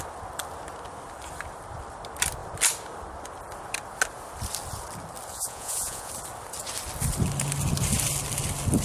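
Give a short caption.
Scattered clicks and knocks of a Winchester SXP pump-action shotgun being handled as 12-gauge cartridges are pushed into its magazine, with rustling in dry leaf litter.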